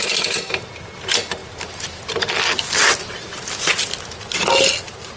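Hand-crank rope winch ratcheting with rapid, even clicks as it is let out to slacken the ballista's string, stopping abruptly under half a second in. Then a few scattered knocks and rustles as the rope and its metal fittings are handled.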